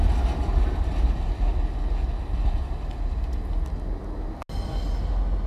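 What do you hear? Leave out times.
Diesel multiple units at a station platform.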